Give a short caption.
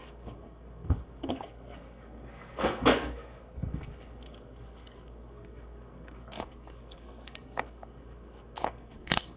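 A sealed cardboard box of trading cards being handled and opened: scattered knocks, scrapes and rustles of cardboard, with a blade slitting the tape seal.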